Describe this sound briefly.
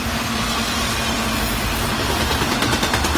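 Intermodal freight cars of a passing train rolling by at speed.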